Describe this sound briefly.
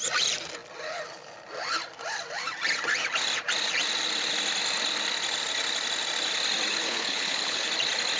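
Axial radio-controlled Jeep Rubicon crawler's electric motor and gears whining as it climbs over rock and mud, with many sharp knocks.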